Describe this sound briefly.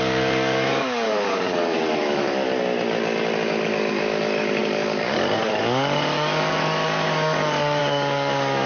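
Stihl 044 two-stroke chainsaw running at high revs while cutting a log, its engine pitch dipping repeatedly as the chain bogs down in the wood.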